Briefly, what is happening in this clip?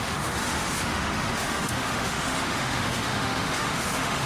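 Steady low engine hum under a constant rushing noise, unchanging throughout.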